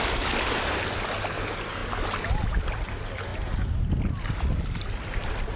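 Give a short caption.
Wind buffeting the microphone over the steady hiss of shallow surf washing around the feet at the water's edge.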